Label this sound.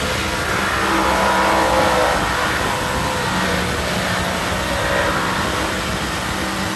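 tractor engine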